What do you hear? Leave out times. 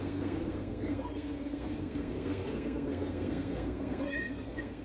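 Diesel freight locomotive passing close by with its engine running in a steady tone.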